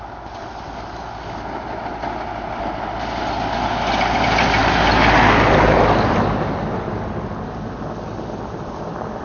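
A pickup truck on a dirt road approaching fast and passing close by, its engine and tyre noise on the loose dirt building to a peak about five seconds in, then fading as it drives away.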